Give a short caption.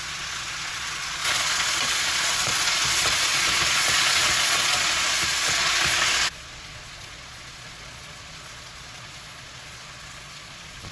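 Cabbage stir-frying with soy sauce in a nonstick frying pan, sizzling steadily.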